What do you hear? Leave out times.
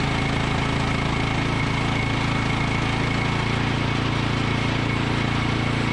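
Woodland Mills bandsaw mill's engine running steadily under load as the band blade saws through a green alder cant.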